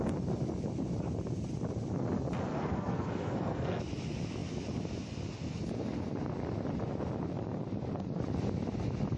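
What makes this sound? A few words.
wind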